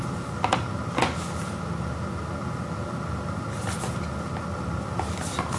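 Cardboard product box handled in the hands: a few sharp taps about half a second in, then short scrapes and rubs of fingers on the cardboard as the box is turned over, twice, over a steady background hum.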